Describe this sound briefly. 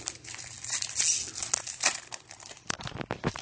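Foil booster-pack wrapper crinkling and being torn open, handled right at the microphone in a steady, irregular crackle.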